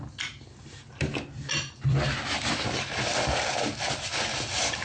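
A few wet mouth clicks as fingers are licked and the lips smack, then a paper napkin rustling and crumpling against the face for about three seconds as the mouth is wiped.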